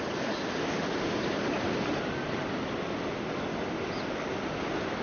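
Steady rushing noise of ocean surf and wind, with no train heard; the hiss loses some of its top end about two seconds in.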